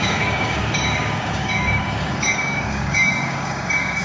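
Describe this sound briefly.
GE 44-ton center-cab diesel-electric switcher running as it pulls away.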